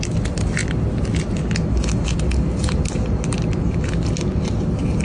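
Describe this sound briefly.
Plastic food packaging crinkling and crackling in the hands as a food pouch is emptied over a foil tray and condiment sachets are squeezed, with many sharp, irregular clicks over a steady low background hum.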